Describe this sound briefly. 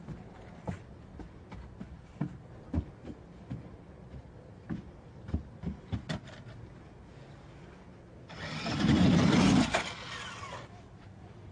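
Light knocks and taps of a child's steps on a wooden playground ramp.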